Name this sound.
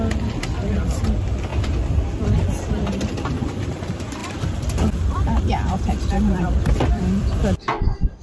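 aircraft noise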